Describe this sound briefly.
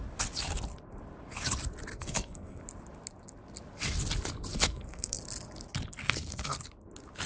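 Hands squeezing, stretching and folding clear slime coloured pearly pink.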